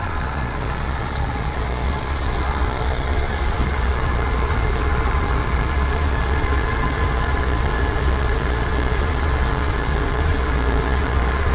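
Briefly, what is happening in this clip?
A vehicle engine running steadily.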